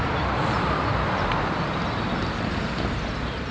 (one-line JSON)
{"title": "Gare de Poix-Saint-Hubert, Saint-Hubert, Belgique - Station ambience", "date": "2022-05-28 08:50:00", "description": "Railway crossing bell, train coming, a few birds.\nTech Note : SP-TFB-2 binaural microphones → Olympus LS5, listen with headphones.", "latitude": "50.02", "longitude": "5.29", "altitude": "322", "timezone": "Europe/Brussels"}